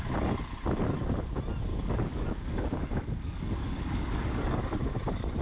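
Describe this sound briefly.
Wind buffeting the microphone over a crane truck's diesel engine running steadily, with a faint constant whine.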